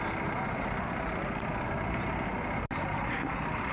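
Steady background noise of an outdoor livestock market, like distant traffic, with faint voices under it. The sound cuts out for an instant about three seconds in.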